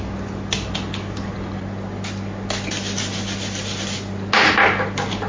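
A toothbrush scrubs a small slide switch on a portable radio's circuit board to clean its contacts with isopropyl alcohol, giving a scratchy brushing sound with a few light clicks. About four and a half seconds in there is one sharp knock, the loudest sound.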